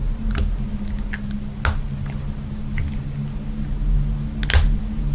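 Small plastic clicks and crackles as the tight plastic safety cover on a red balloon-popping needle is picked and pulled at, with two sharper clicks, about two seconds in and near the end.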